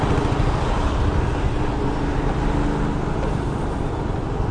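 Steady road traffic noise, heard while riding a two-wheeler through congested city traffic: many vehicle engines running at once.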